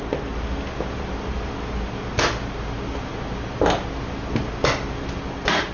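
Plastic side cover of a Harley-Davidson touring motorcycle being pushed and snapped onto its mounts by hand: a few light ticks, then four sharp knocks and clacks from about two seconds in. A steady low hum runs underneath.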